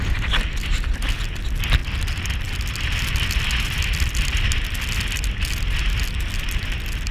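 Steady hiss of rain with wind rumbling on the microphone and scattered sharp ticks of drops.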